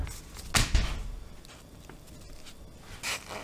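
Parts being handled on a wooden workbench: one sharp click about a second in, then quieter handling noise.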